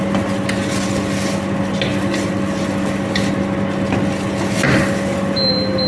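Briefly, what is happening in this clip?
A long wooden spoon stirring and knocking in a large cooking pot.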